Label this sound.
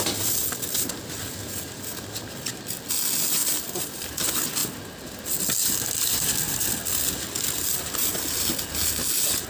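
plastic wrap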